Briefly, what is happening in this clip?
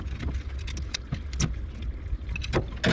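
A wrench and other metal hand tools clicking and clinking against engine parts, in sharp, scattered knocks over a steady low rumble, as the V8 is taken apart.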